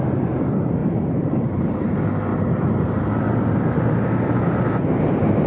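Yamaha Sniper 150's single-cylinder four-stroke engine running steadily at cruising speed, mixed with wind and road noise.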